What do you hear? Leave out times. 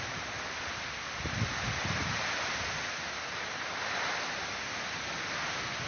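Thunderstorm rain and wind: a steady hiss.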